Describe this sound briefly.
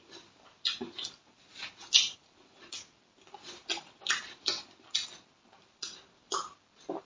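Close-miked eating sounds of sweet fried plantain being bitten and chewed: soft, irregular crunches and mouth clicks.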